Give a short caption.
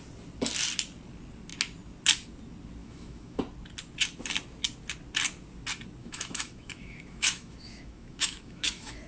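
Small plastic Sembo Block bricks clicking and clattering as they are handled and pressed together, in many short, sharp clicks at irregular spacing, some in quick clusters.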